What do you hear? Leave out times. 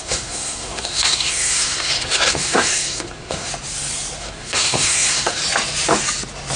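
Paper pages of a hardback coloring book being turned one after another, with hands rubbing the spreads flat.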